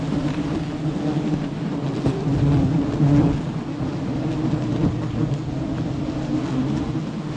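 Honey bee colony buzzing around an opened wild comb: a steady low hum.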